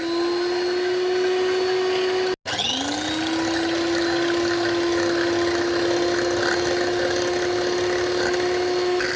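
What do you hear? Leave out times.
Electric hand mixer whisking eggs and vanilla essence in a glass bowl, beating them to a froth for a sponge cake batter.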